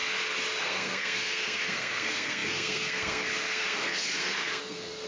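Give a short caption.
An electric blower motor, vacuum-cleaner-like, runs steadily with a rushing airflow and a whine.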